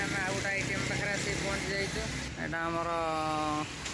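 Men talking beside a road over the steady low rumble of traffic and a running engine; near the end a steady held tone sounds for about a second.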